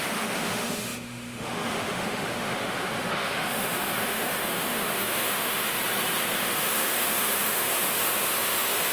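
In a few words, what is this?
cutting torch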